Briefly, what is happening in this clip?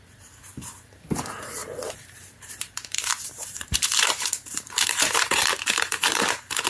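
Paper wrapper of a 1990 Fleer basketball card wax pack being torn open and crinkled by hand.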